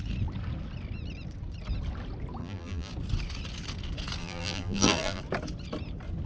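Wind rumbling on the microphone and water around a fishing kayak at sea, with a few short noisy bursts about four and a half seconds in and again near the end.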